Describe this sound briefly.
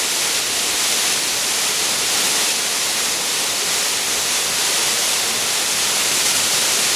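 Ramsey Cascades, a waterfall spilling down stepped rock ledges, rushing steadily.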